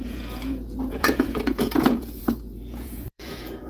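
Hot coffee pouring from a coffee-maker carafe into a ceramic mug, followed about a second in by a run of clinks and knocks of crockery.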